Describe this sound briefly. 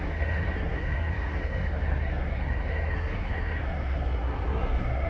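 Harley-Davidson FXDR 114's Milwaukee-Eight 114 V-twin running as the motorcycle rides along, mixed with steady wind noise.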